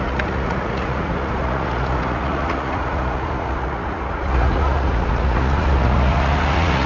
Berlin: Vermessungspunkt Maybachufer / Bürknerstraße - Klangvermessung Kreuzkölln ::: 27.11.2010 ::: 13:11
Berlin, Germany